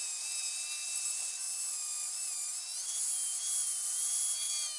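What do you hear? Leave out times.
Dremel rotary tool spinning a vinyl plastic brush, a steady high whine as it scrubs the contact pads of a power seat switch clean.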